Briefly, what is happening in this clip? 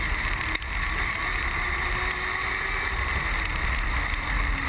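Dwarf race car's engine running hard, heard from inside the car.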